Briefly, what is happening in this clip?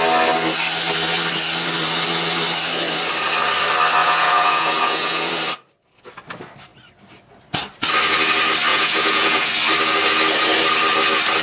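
Handheld power rust-removal tool running against the rusty inner wheel-arch sheet metal, stripping it back to clean metal. It is a steady, pitched machine whine with a hiss.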